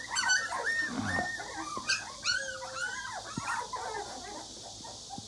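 A litter of twenty-day-old Canary dog (Presa Canario) puppies crying, with many short, high-pitched whines overlapping one another. They are loudest in the first few seconds and fainter after about four seconds.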